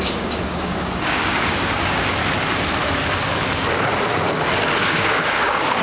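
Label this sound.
vehicle engine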